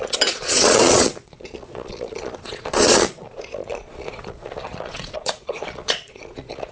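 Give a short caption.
Close-miked eating sounds.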